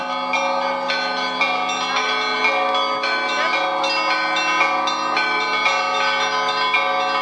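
Monastery church bells rung by Russian monks in a festive Orthodox peal. Several bells of different pitches are struck in quick succession, about two or three strikes a second, over the sustained ring of the larger bells.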